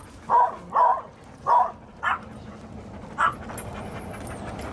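A dog barking: about six short barks in the first three and a half seconds, the last two fainter.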